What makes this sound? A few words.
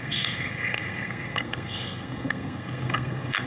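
chirping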